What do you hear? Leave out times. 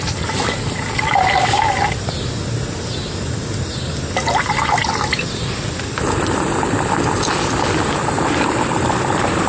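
Water poured from a plastic bottle into a metal cook pot.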